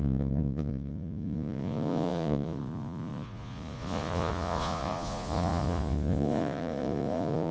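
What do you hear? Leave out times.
Rally cars, Ford Escort Mk2s among them, driven hard on a gravel stage. Their engines rev up and fall back again and again through gear changes, with gravel spraying from the tyres. The sound breaks off abruptly a few times between passes.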